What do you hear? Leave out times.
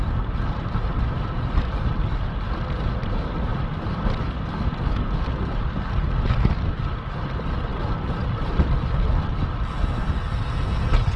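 Wind rushing over the microphone of a camera on a moving road bike, with tyre noise from the pavement and scattered small knocks and rattles.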